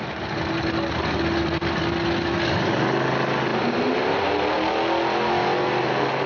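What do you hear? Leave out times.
1968 Pontiac Firebird's 400 V8 at the line.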